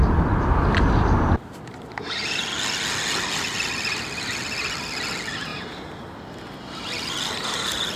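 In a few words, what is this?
wind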